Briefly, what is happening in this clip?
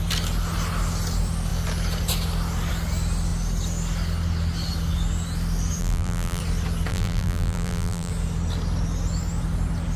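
Radio-controlled GT race cars racing round a track: many overlapping high-pitched motor whines rising and falling as the cars accelerate, brake and pass, over a steady low hum.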